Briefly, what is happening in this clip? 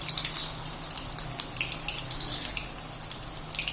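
Matar bondas, balls of green-pea batter, deep-frying in hot oil in a steel kadai: a steady sizzle with many small, irregular crackles and pops.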